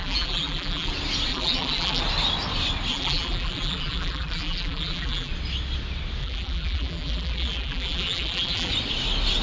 潭子加工區, Taichung City - birds and traffic sound
Cluster a large number of birds, Traffic sound, Binaural recordings, Sony PCM D100+ Soundman OKM II
9 October 2017, ~18:00